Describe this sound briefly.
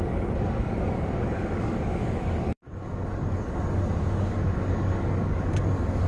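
Steady rumble and hiss inside a Honda Odyssey minivan's cabin with a low hum underneath, the sound of the van running.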